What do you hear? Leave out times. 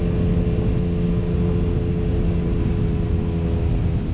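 Motorcycle engine running under way.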